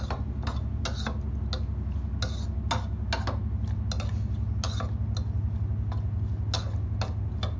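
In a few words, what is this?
spoon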